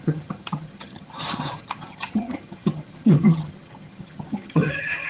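A man's wordless laughing vocal sounds while eating: short low grunting chuckles, a breathy burst about one and a half seconds in, and a louder, higher-pitched squeal near the end.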